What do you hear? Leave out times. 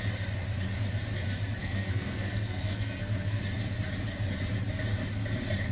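1970 Chevrolet C-10 pickup's engine idling steadily, with a deep even note and no revving.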